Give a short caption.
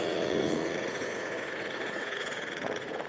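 Steady road and traffic noise picked up by a camera riding on the roof of a moving car, among cars and motorcycles.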